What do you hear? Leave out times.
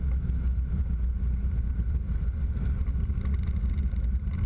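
Christen Eagle biplane's piston engine and propeller running steadily at low power while taxiing, a constant deep drone.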